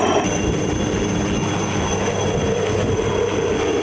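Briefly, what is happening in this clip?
Aérospatiale Alouette III turbine helicopter running with a steady high turbine whine over the rotor noise, taking off and flying overhead. Its sound bends in pitch as it passes above.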